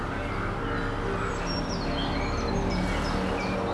Soundscapes > Urban
20250413 0954 Kiel Koldingstr
Street Cafe on a quiet Sunday morning: birds singing, in a distance church bells, some pedestrians and distant traffic noise.
soundscape, town, street, field-recording, city, urban, ambience